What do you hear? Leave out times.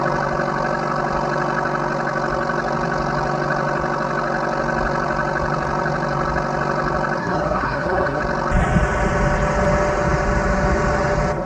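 A fishing boat's engine running steadily at an even pitch.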